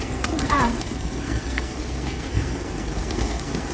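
A flock of feral pigeons flapping their wings as birds take off and land, a patter of many quick wing claps. A short high call is heard about a second in.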